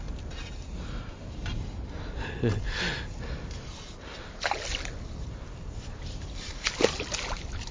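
Water sloshing as a landing net is swept through shallow water and a hooked carp thrashes at its rim, with a few sharper splashes about two and a half, four and a half and six and a half seconds in.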